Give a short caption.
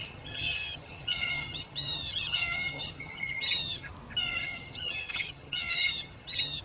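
Several songbirds singing at once.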